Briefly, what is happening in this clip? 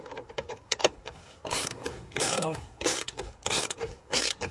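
Plastic dashboard trim being handled and pushed back into place.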